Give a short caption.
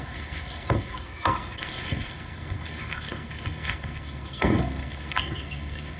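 Cleaver cutting pork belly on a thick round wooden chopping block: irregular sharp knocks of the blade on the wood, some coming in quick clusters.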